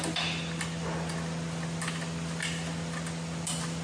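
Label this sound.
hand tools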